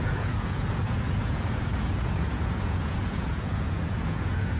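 Steady low rumble of outdoor city-park ambience, with an even hiss over it and no distinct events.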